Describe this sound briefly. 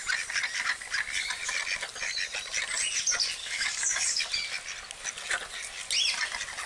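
Birds calling.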